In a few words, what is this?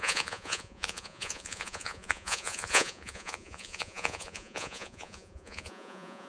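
wrapper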